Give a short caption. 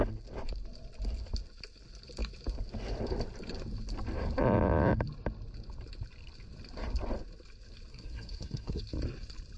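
Underwater sound of water moving around a diver's camera.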